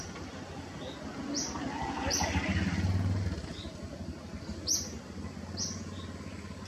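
A motor vehicle passes by, its low engine rumble swelling to a peak about two and a half seconds in and then fading. Over it, a bird gives short, high chirps every second or so.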